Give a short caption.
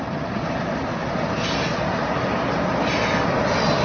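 Diesel-electric freight locomotive and its cars rolling past on the track, growing louder as the locomotive draws level.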